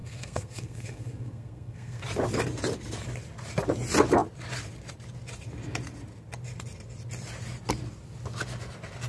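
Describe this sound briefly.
Pages of a large paperback coloring book being turned by hand.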